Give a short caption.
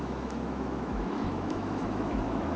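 Steady low rumble of distant road traffic, with a few faint light ticks over it.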